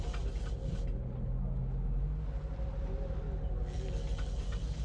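Boat engine running steadily with a low hum, with rushing noise at the start and again near the end.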